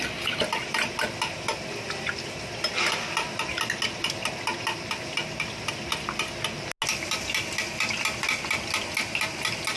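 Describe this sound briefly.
Small wire whisk beating raw eggs in a glass bowl.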